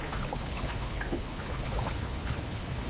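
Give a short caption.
Kayak paddling: water splashing and dripping from the paddle blades in irregular clusters of strokes, with water gurgling along the hull over a steady low rumble.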